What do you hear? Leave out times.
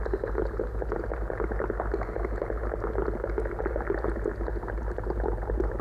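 Amplified bubbling water in glass vessels, heard as a dense, even crackle of bubbles. Under it runs a steady low hum.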